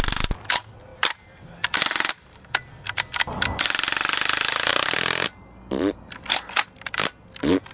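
Crosman A4P CO2-powered BB pistol firing on full auto. A rapid burst cuts off just after the start, then come a few single shots and a short burst. A longer even burst of about a second and a half starts about three and a half seconds in, and scattered separate sharp clicks follow near the end.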